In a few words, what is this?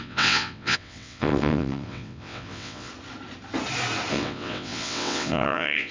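fuel tank fitting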